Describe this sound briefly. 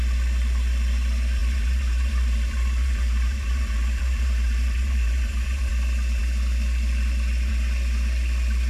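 Steady low machine hum heard underwater in a fish tank.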